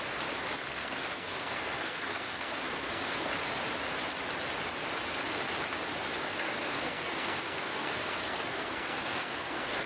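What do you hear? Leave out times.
Heavy rain falling steadily on trees, ground and roofing, with runoff pouring off a roof edge.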